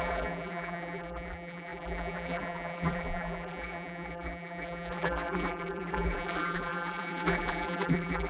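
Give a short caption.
Vacuum cleaner running steadily: a dense rushing noise with a constant high whine.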